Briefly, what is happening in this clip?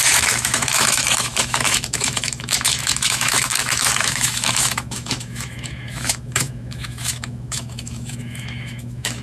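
Foil wrapper of a Pokémon trading card booster pack being torn open and crinkled.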